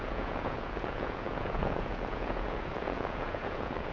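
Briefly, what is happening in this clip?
Steady heavy rain falling on pavement and street, a dense patter of drops splashing on the wet ground.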